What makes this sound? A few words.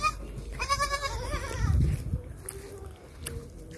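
goat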